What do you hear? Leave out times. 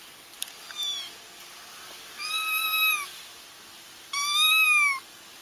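Very young kitten crying.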